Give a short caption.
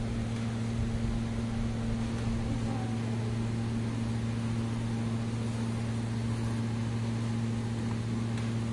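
A steady low hum that holds one pitch throughout.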